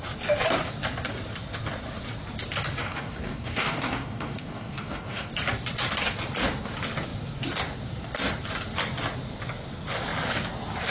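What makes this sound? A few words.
knocking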